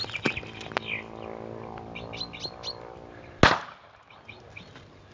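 Small birds chirping in short high notes, then a single sharp gunshot a little under three and a half seconds in, the loudest sound by far.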